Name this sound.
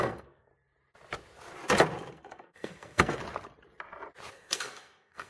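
thuds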